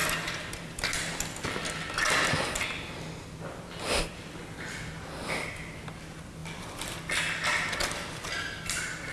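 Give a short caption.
Irregular taps, clicks and knocks of a life-size calf puppet's hooves and jointed legs on a hard floor as puppeteers walk it.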